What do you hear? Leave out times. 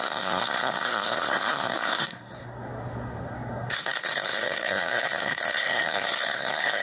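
Electric arc welding on a steel sawhorse: a steady crackling hiss in three runs.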